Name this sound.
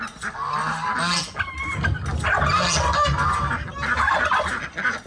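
goose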